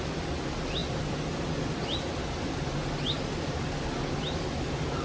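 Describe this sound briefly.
Steady rushing of a mountain stream.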